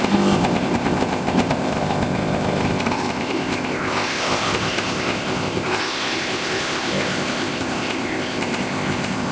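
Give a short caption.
Puch SGS 250's split-single two-stroke engine, two pistons sharing one combustion chamber, running on the stand.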